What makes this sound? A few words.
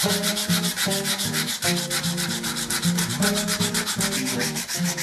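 hand sanding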